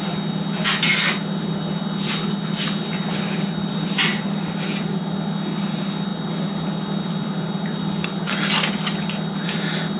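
Scattered light clicks and scrapes of a fork picking cooked trout apart in a foil pack, over a steady low hum.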